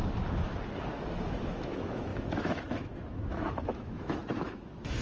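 Wind buffeting the microphone over the sea surf, with a handful of sharp knocks and clicks in the second half from spinning rods and reels being handled among the rocks.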